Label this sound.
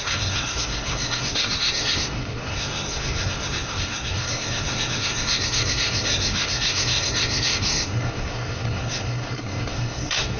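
charcoal drawing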